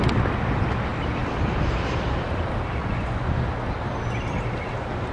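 Freight train cars rolling past on the rails: a steady rumble of wheels on track.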